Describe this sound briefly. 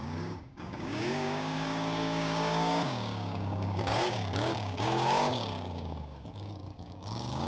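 Modified pickup truck's engine revving hard over and over as it races a dirt rough-truck course, the pitch climbing and dropping sharply each time the throttle is opened and closed.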